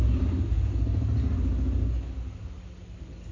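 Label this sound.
vehicle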